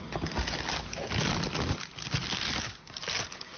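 Plastic packaging crinkling as it is handled around a boxed network switch: an irregular crackle, busiest in the middle.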